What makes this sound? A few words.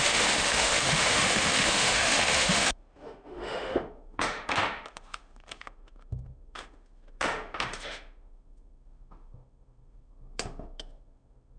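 fountain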